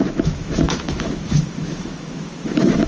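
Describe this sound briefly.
A kitten pawing and batting at a cat-teaser toy dragged over tatami matting and a carpeted cat tower: scuffing, rustling and light taps.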